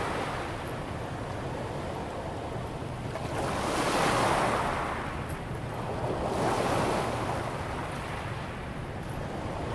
at the seaside, Sound waves, Aircraft flying through
Zoom H2n MS+XY + H6 XY